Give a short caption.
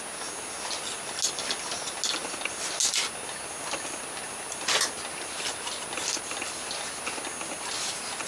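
Plastic cable ties being threaded and pulled tight by hand: short zipping ratchet bursts.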